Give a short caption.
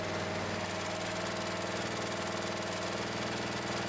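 Briggs & Stratton Intek engine of a Craftsman LT1000 lawn tractor running on a newly fitted replacement carburetor, its speed shifting a few times as the low-speed mixture needle is adjusted for a slow, smooth idle.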